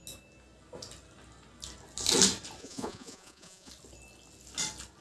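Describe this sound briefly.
Wet, squelchy eating sounds: fingers mixing and squeezing rice with egg curry, with mouth sounds of eating, in scattered short bursts.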